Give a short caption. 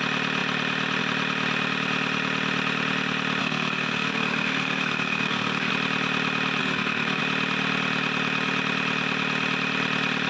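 Yanmar 4T88 four-cylinder diesel engine running steadily at a constant idle.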